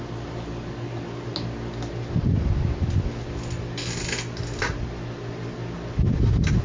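Rotary pen tattoo machine humming steadily while shading, with small handling sounds: a few clicks, a short hiss about halfway through as the skin is wiped, and low thumps around two and a half seconds in and again near the end.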